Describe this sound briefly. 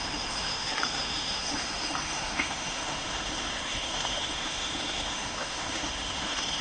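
Night insects chirping.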